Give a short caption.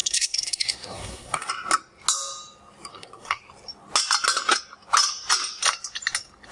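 Irregular clinks, taps and knocks of metal and glass being handled as a Soxhlet extraction column is set onto its stainless steel boiler and clamped at the joint.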